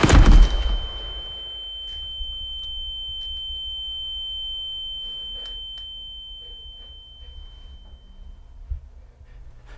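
A single loud handgun shot that rings out and dies away over about two seconds, followed by a high, steady whine that holds for several seconds and then fades: the ear-ringing effect after a gunshot.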